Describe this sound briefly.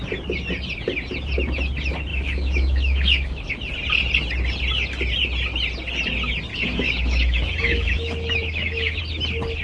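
A flock of baby chicks peeping constantly, a dense chorus of short high cheeps overlapping without a break.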